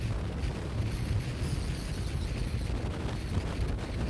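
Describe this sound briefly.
Steady wind rushing over the microphone of a motorcycle on the move, with the bike's running noise underneath.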